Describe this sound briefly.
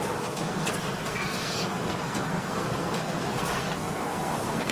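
Carton-making machinery running: a steady mechanical clatter with frequent sharp clicks.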